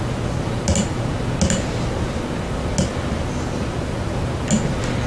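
Computer mouse clicking: about five faint, sharp clicks spread over a few seconds, the first two heard as quick double clicks, with near silence between.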